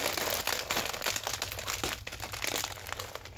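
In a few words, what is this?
chip bag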